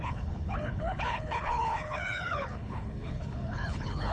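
A rooster crowing once, the call ending in a drawn-out falling note, with a second crow starting near the end.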